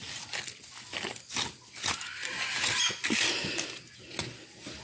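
Digging in loose garden soil: scattered short scrapes and crunches, with a louder stretch of scraping about three seconds in.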